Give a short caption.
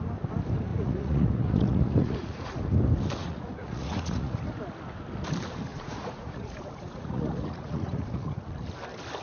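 Wind buffeting the microphone over small waves washing onto a sandy beach.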